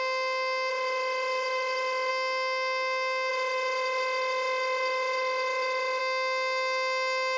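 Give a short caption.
American Signal Corporation Tempest T-121 outdoor warning siren sounding its steady alert tone for a test.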